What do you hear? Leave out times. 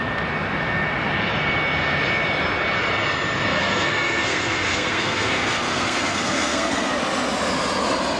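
Airbus A320-family airliner on landing approach, its engine noise growing as it comes closer and passes overhead.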